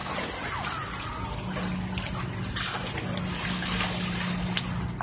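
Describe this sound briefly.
Swimming-pool water sloshing and lapping as people move about in it, over a steady low hum.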